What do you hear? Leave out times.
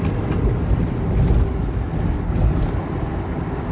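Car cabin noise while driving at highway speed: a steady rumble of engine and tyres, with a few brief bumps from the road.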